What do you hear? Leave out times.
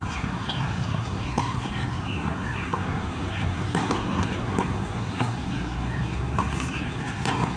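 Tennis balls struck by rackets and bouncing on clay courts: sharp pops at irregular intervals, some near, some from neighbouring courts, with birds chirping throughout.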